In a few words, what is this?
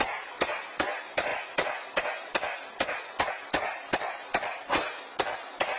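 wood knocking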